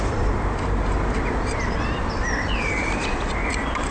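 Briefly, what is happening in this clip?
Pad saw cutting channels into the top rim of a cast aircrete (vermiculite and shaving-foam mix) rocket stove, with a steady rasping back-and-forth.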